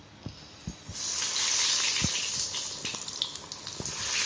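A breadcrumb-coated chicken cutlet deep-frying in hot oil in a kadai: a steady sizzling hiss starts about a second in as it goes into the oil, with a few faint knocks.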